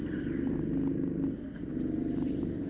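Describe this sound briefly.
Go-kart's petrol engine heard close up from on board the kart, revving up and falling back again and again as the kart accelerates and slows through the corners.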